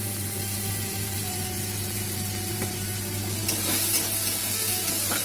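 Onion, tomato and spice masala sizzling as they fry in a kadhai, stirred with a metal spatula that scrapes against the pan a few times in the second half.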